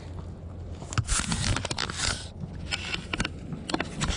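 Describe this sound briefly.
Close handling noise: irregular scraping and rustling with several sharp clicks, over a steady low hum.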